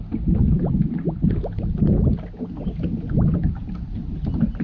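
Lake water lapping and slapping irregularly against the hull of a Ranger bass boat, a run of uneven low slaps and splashy knocks.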